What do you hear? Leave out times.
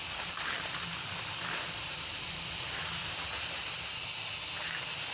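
Dry leaf litter rustling and crackling.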